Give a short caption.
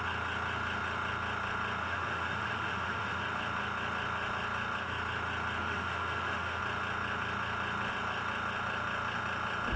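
Water-plant pump machinery running with a steady mechanical hum.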